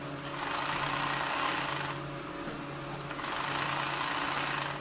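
Sewing machine stitching a piping strip onto fabric, running in two spells with a pause of about a second in the middle.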